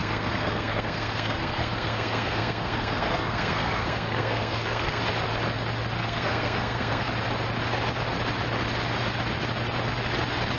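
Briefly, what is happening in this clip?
Motorcycle riding at highway speed, heard from its onboard camera: a steady low engine drone under constant heavy wind noise on the microphone.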